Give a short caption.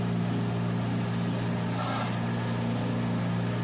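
Paper-pulp egg tray moulding machine running.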